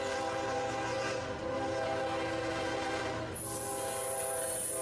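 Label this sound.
train horn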